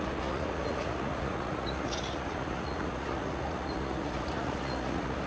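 Steady outdoor waterfront background noise, a low rumble and hiss with faint indistinct voices, and a faint short high chirp repeating about once a second.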